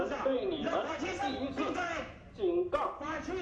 Jingmei, New Taipei City - Protest and confrontation
Police are working with Protesters confrontation, Sony ECM-MS907, Sony Hi-MD MZ-RH1